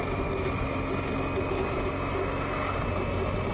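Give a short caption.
Vehicle engine running steadily while driving, its pitch stepping up and down a few times as the speed changes.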